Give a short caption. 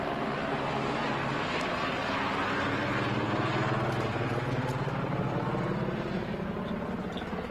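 AS 355 Ecureuil twin-engine helicopter flying in and passing close.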